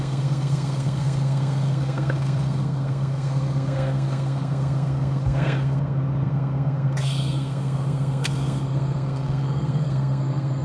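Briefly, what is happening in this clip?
Steady low machine hum that does not change.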